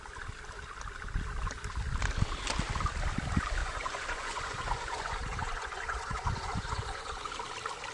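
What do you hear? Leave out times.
Small brook babbling and trickling over rocks, faint and steady.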